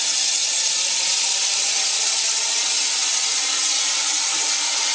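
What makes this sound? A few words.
steam locomotive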